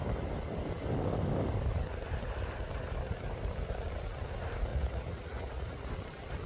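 Strong wind buffeting the microphone over the steady rush of breaking surf, swelling briefly about one and a half seconds in.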